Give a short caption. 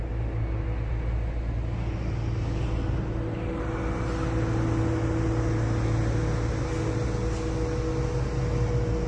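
Heavy-haulage truck hauling an oversize load approaches slowly, its diesel engine a steady low hum that grows gradually louder.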